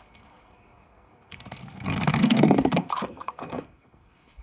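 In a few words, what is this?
water splash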